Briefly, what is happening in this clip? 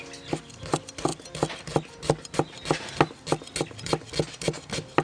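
Cleaver slicing a lemongrass stalk on a thick round wooden chopping block.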